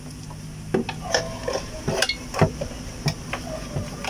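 Irregular light clicks and taps of a plastic inverter-board housing and its wire connectors being handled and fitted, starting about half a second in.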